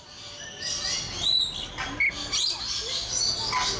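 Lorikeets giving a few short, high chirps and squeaks at intervals, with a sharp one about two seconds in and a short falling call near the end.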